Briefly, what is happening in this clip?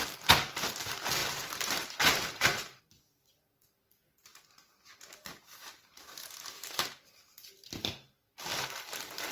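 Thin plastic bag full of jigsaw puzzle pieces crinkling and crackling as it is handled and opened, with sharp clicks.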